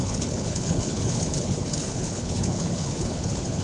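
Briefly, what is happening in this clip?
Lakeshore thunderstorm squall: heavy wind-driven rain beating on a parked vehicle, a steady loud hiss over a deep, gusting wind rumble.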